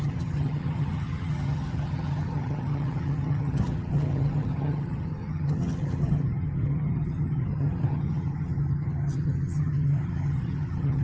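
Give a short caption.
Steady low engine and road rumble of a car moving in slow traffic, heard from inside the cabin, with a few light clicks.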